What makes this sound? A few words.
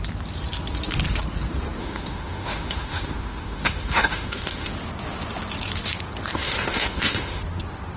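hose spray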